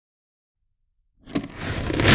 Sound effects > Natural elements and explosions
rock impact shake texture sound 01032026
sound recording of reese's pieces explosive texture sounds.
avatar, rock